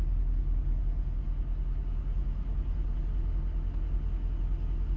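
Ford Mustang GT's 5.0 V8 with a Corsa Extreme exhaust idling with a steady, deep rumble, heard from inside the cabin.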